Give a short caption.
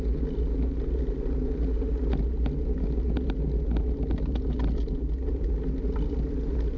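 Steady low rumble of wind and movement noise on a moving GoPro's microphone, with scattered faint clicks and rattles.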